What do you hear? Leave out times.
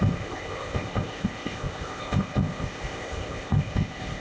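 NS Sprinter New Generation (CAF Civity) electric multiple unit passing close by, with a steady electric whine of several held tones from its traction equipment.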